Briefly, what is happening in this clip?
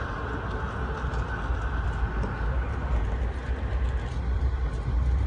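Steady low rumble of a moving passenger train heard from inside the coach, with wheels running on the rails and an occasional faint click.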